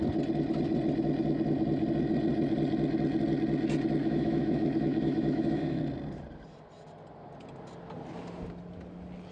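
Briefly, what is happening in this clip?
Turbocharged Subaru's engine heard from inside the cabin while driving, holding a steady pitch.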